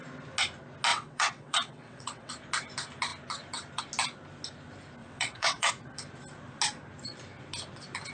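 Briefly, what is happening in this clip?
A spoon stirring thick sauce in a glass bowl, ticking and clinking against the glass in irregular strokes.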